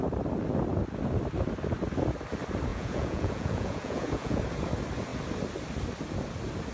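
Ocean surf breaking and washing up over a sand-and-pebble beach, a continuous rush of foaming water, with a wave breaking about a third of the way in and its wash hissing up the shore. Wind buffets the microphone with a low rumble underneath.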